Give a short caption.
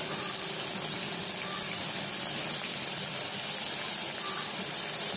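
Beetroot and dal vadas deep-frying in hot oil: a steady sizzle with a few faint clicks.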